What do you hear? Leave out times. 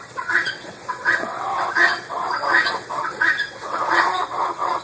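Chickens clucking in an irregular run of short clucks.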